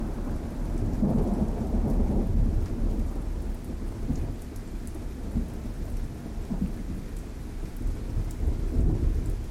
Childhood Home at, Rifle Range Rd, Kidderminster, Worcestershire, UK - A Place From My Life
I am dedicating this sound to this place. I lived here on this grass covered corner plot from my birth in 1946 to 1964. My late brother John was born on this spot in 1950. This was a happy place and full of memories for my family. The title on the map is our original address. The house has gone and whole area completely changed since then.
England, United Kingdom, 17 April 2021